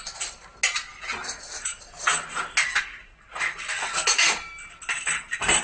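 Metal wrench clinking and scraping on the chrome wall connectors of a bath/shower mixer as they are fitted: an irregular series of sharp metallic clinks and taps with short high ringing.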